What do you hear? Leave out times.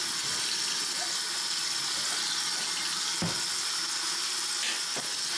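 Water running steadily from a tap into a sink.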